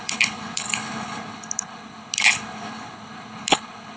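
About seven sharp, separate clicks of a computer mouse and keyboard, the loudest about two and a half seconds in, over a faint steady hum.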